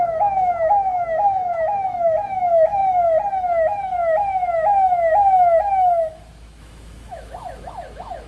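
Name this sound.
siren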